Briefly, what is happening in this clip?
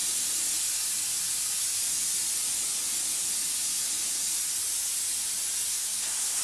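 Steam jet hissing steadily from the hand gun of a Eumax 6-bar stainless steel boiler steam cleaner, held open without pause. The low water level warning is on: the boiler is running out of water while the remaining steam blows off.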